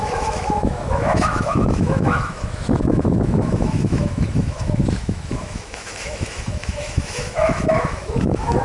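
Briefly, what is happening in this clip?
Dogs barking on and off, with close rustling and knocking from handling.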